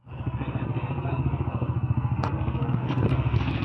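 Motorcycle engine idling close by: a steady, rapid putter, with a sharp click about two and a half seconds in.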